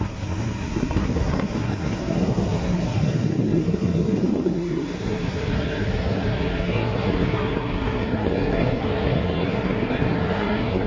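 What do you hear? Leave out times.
Inline-four engine of a 2019 BMW S1000RR with an Akrapovic exhaust at full throttle.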